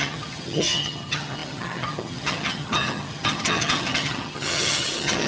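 Lifting straps being put on and pulled tight at the wrists: short scrapes and rubs of strap material, with a longer rasping rip about five seconds in.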